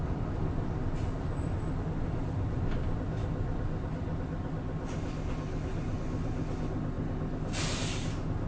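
Hino Blue Ribbon City Hybrid bus's diesel hybrid drivetrain running steadily, heard from inside the passenger cabin. About seven and a half seconds in there is a short hiss of compressed air lasting about half a second.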